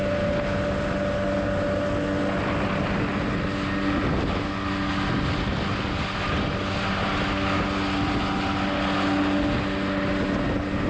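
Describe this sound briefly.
A 40 hp outboard motor drives a small speed boat at speed with a steady drone, over rushing wind and water noise.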